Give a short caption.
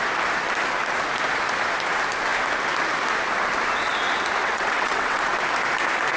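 Audience applauding.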